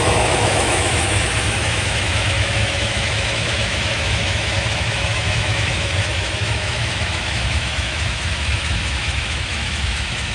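HO scale model freight cars rolling past on track, a steady rattling hiss of small metal wheels on the rails with a low hum underneath. Faint quick ticks come through near the end.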